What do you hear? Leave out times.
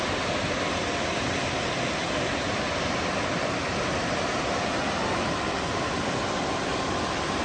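A few footsteps on dry, crumbly ground.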